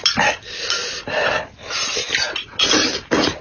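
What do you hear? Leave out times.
Close-miked eating sounds from two people: slurping, chewing and sipping, with chopsticks, bowls and glass mugs clicking. It comes as an irregular run of short clicks and smacks.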